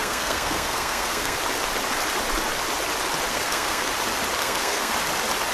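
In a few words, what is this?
hiss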